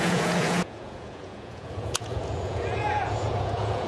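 Ballpark crowd noise, with one sharp crack of a bat hitting a foul ball about two seconds in. The crowd gets louder after it.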